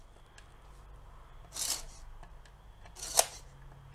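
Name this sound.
toy motor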